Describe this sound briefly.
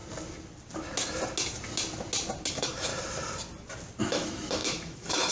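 A plastic rice paddle scraping and knocking against a rice cooker's inner pot, working rice that has stuck to the bottom loose into a glass bowl: a run of short, irregular scrapes and taps.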